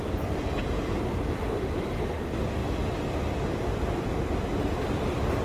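Cars of a Norfolk Southern auto rack freight train rolling past, a steady rumble of steel wheels on rail.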